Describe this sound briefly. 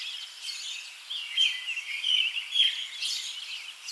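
A dense chorus of small birds, many short chirps overlapping throughout.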